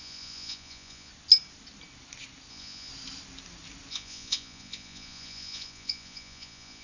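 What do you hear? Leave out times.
Tabby kitten eating dry kibble from a porcelain plate: irregular sharp clinks of kibble, teeth and paw against the dish, each ringing briefly.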